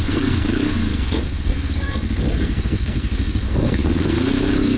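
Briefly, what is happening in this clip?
Kawasaki KLE500's parallel-twin engine chugging at low revs.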